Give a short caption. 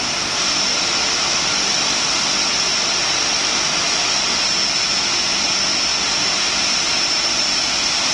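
DHC-6 Twin Otter's Pratt & Whitney Canada PT6A turboprop engine running during start-up: a steady high whine over loud rushing noise.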